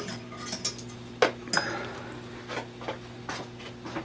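A string of irregular, light metallic clicks and clinks from tools and wiring being handled, one ringing briefly about one and a half seconds in, over a steady low electrical hum.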